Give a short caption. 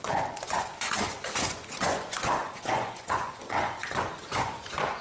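A horse's hooves striking concrete at a trot.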